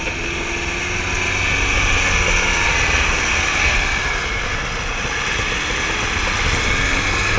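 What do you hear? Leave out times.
Four-wheel-drive pickup truck driving slowly through mud. Its engine and tyres grow louder as it approaches and passes close by.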